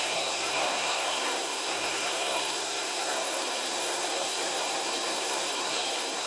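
Plunge router running steadily as it cuts a dog hole through the benchtop with the router locked at full depth. It is switched off near the end, and its pitch starts to fall as the motor winds down.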